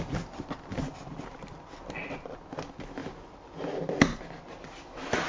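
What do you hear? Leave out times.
Cardboard motherboard box being handled and opened: scattered taps, knocks and rustling of the packaging.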